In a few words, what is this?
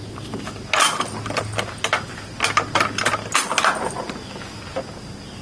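rifle bolt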